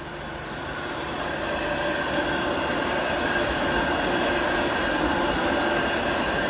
Sound effects > Vehicles
A tram passing by from distance on Insinöörinkatu 23 road, Hervanta aera. Recorded in November's afternoon with iphone 15 pro max. Road is wet.
rain, tampere, tram